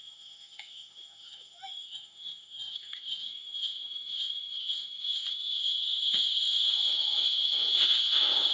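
Forest insects calling: a thin, very high steady trill and a lower pulsing drone that swells about five and a half seconds in. Scattered rustling and a couple of sharp clicks come in over it in the second half.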